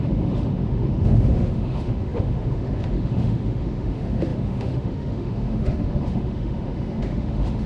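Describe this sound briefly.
A car driving in the rain: a steady low rumble of the car and its tyres on the wet road, with scattered light ticks of rain.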